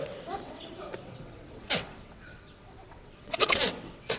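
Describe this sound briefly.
Nigerian Dwarf buck in rut making a series of short, breathy bursts and brief grunting calls.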